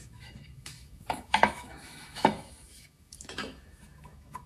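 Brass hinge parts and wooden camera-frame pieces being handled and set down on a wooden workbench: a scattered series of light metallic clinks and wooden knocks, the sharpest about one and a half and two and a half seconds in.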